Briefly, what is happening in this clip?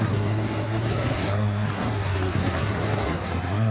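Off-road buggy engine running steadily and revving up as the buggy drives.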